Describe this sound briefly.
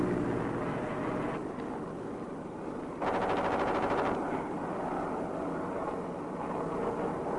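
Propeller aircraft engines droning on an old film soundtrack.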